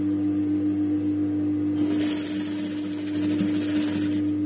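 JUKI industrial sewing machine stitching lace trim onto fabric in quick needle runs over a steady hum. It pauses briefly about one and a half seconds in, then runs again for about two seconds.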